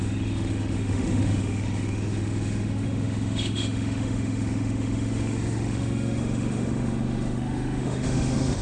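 Motorcycle engine running at a steady cruise under wind noise, heard from the rider's own bike. There is a brief faint high beep about three and a half seconds in, and the steady engine note breaks off near the end.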